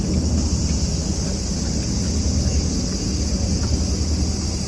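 Steady high-pitched insect chorus, with a low steady rumble underneath.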